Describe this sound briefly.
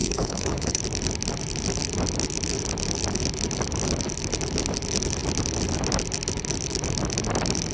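Steady wind rushing over the microphone and tyre and road noise from a road bicycle being ridden.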